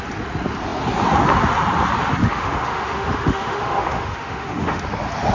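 Wind buffeting the microphone of a camera on a moving e-bike: a dense, uneven rumble that swells about a second in and again near the end.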